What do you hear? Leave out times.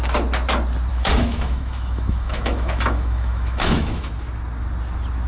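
Steel cab door of a 1966 Chevrolet C20 pickup being shut and worked: a series of knocks and latch clicks.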